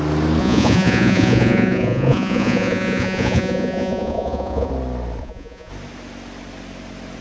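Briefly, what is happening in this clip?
A car engine accelerating.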